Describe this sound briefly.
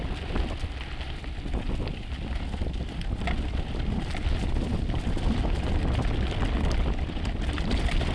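Mountain bikes riding over a rough dirt trail strewn with leaves and stones: a dense crackle of tyre and stone noise with small rattling clicks, over a steady low rumble of wind buffeting the microphone.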